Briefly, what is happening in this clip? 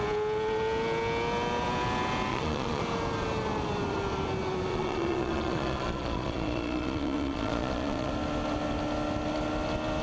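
Sport bike's inline-four engine running at high revs on track, its pitch climbing and falling slowly through the corners.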